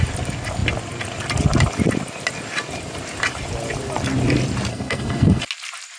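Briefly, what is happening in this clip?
Perforated metal skimmer mashing soft cooked pumpkin on a metal tray: wet squishing with irregular clicks and taps of metal on metal.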